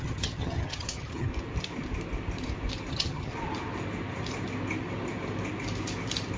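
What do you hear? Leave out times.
Mirror cube being turned by hand: irregular light plastic clicks as its layers are twisted.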